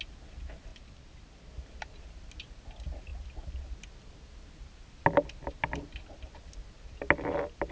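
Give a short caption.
Muffled underwater ambience picked up by a camera in a waterproof housing: a steady low rumble of moving water with scattered faint clicks.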